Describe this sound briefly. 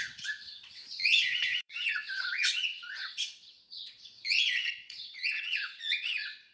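Cockatiel singing and calling.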